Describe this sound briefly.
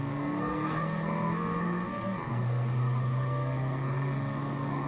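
Renault Mégane's 1.6-litre 16-valve four-cylinder engine heard from inside the cabin, pulling under acceleration with its pitch climbing.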